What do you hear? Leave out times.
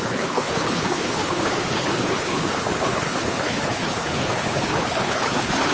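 Sabino Creek running high, with a steady rush of flowing water.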